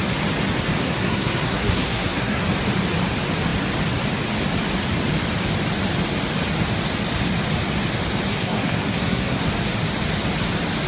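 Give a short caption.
Steady rush of whitewater pouring over waterfalls and rapids.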